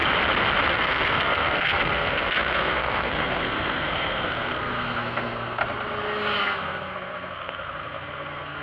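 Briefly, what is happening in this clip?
Wind noise buffeting a motorcycle-mounted camera at riding speed, with the motorcycle's engine running underneath.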